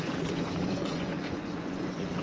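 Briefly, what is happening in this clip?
Electric bow-mounted trolling motor humming steadily, over wind and small waves lapping at the boat's hull.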